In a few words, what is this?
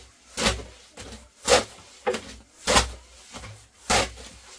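rubbing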